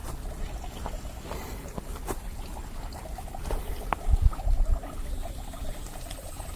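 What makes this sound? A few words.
water spout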